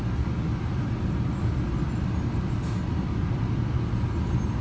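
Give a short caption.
City transit bus running, heard from inside the passenger cabin: a steady engine and road rumble.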